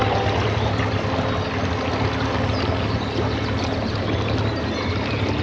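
Small boat under way: water rushing and splashing along the hull over a steady low motor hum.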